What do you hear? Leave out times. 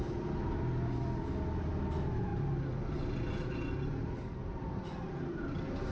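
MacLean underground rock bolter tramming slowly, its engine running with a steady low hum.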